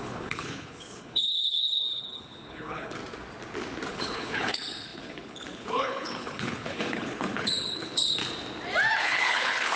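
A referee's whistle blows one sustained blast about one and a half seconds in, at the opening tip-off. Then come live-play gym sounds: a basketball bouncing on the hardwood floor, short squeaks and spectators' voices.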